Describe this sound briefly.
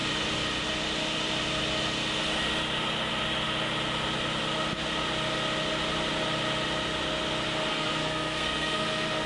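Fire-service engine running steadily at a constant speed, a continuous drone with a steady whine over it.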